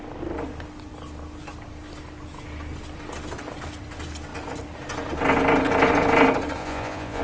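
Doppelmayr quad chairlift heard from a riding chair: a steady hum and fine mechanical rattle from the hauling rope and chair. About five seconds in, a louder rattling rumble swells for about a second and then falls back.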